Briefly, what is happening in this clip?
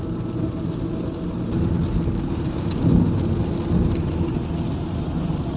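Steady in-cabin noise of a car cruising at about 100 km/h on a wet road: engine hum with tyre hiss, and a few sharp ticks.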